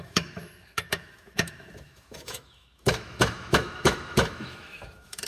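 Uneven metal knocks and clanks of a socket and extension being worked onto a bolt, with a quicker run of strong strikes from about halfway and a short hiss near the end.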